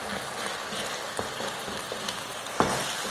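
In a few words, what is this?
frying eggs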